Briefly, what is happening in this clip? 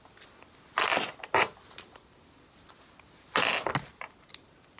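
Small cast lead jig heads clinking together as they are twisted off the casting with pliers and dropped onto a pile.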